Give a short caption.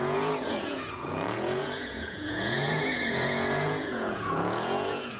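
Dodge Charger's V8 revving up and down again and again while the car spins donuts, its rear tires squealing and skidding on the pavement.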